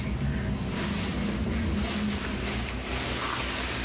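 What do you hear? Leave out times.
Rustling and light handling noises with a few soft knocks, over a steady low hum.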